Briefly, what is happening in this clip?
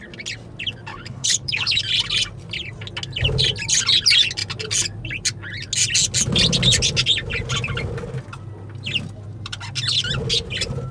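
A flock of budgerigars chattering, rapid high chirps and warbles coming in bursts with short lulls between.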